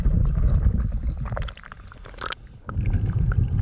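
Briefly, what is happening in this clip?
A diver's breathing regulator heard underwater.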